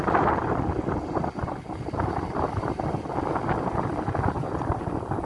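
Rumbling noise of a moving vehicle travelling along a paved road, with wind buffeting the microphone.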